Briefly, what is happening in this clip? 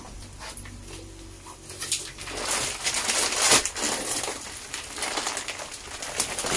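Thin clear plastic wrapping rustling and crinkling as a rolled, vacuum-packed mattress is unrolled and spread over a slatted bed frame.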